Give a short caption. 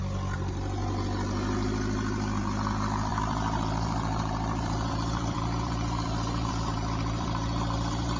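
Turbocharged Honda B18B 1.8-litre inline-four running on its first start after the turbo install.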